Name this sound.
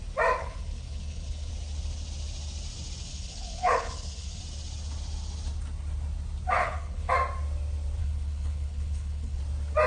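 dog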